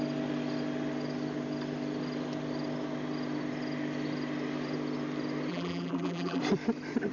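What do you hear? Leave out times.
Steady mechanical hum of a motor or engine running, made of several held low tones.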